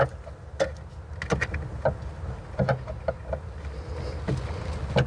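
A new gas-charged trunk lift support being worked onto its rear ball-stud mount: irregular sharp clicks and small knocks, about eight over a few seconds, over a low steady hum.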